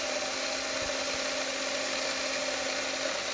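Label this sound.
electric drill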